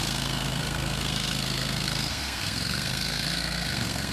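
Argo amphibious ATV's engine running steadily while its spinning wheels churn through lake water with a continuous rushing splash. A little over two seconds in, the engine note dips and then climbs again.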